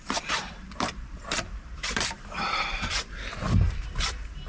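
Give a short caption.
Steel bricklaying trowel scraping and tapping wet mortar on concrete blocks: a string of sharp clicks and scrapes.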